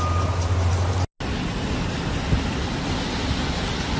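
Steady low vehicle engine hum over the hiss of rain and water for about a second and a half, breaking off suddenly. Then an even hiss of rain and traffic on a flooded road.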